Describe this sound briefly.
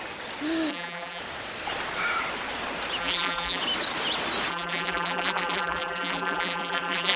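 Steady rushing water, like a stream.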